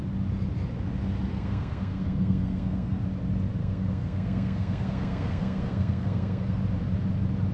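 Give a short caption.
A boat engine running steadily at an unchanging pitch, with surf washing in and wind buffeting the microphone.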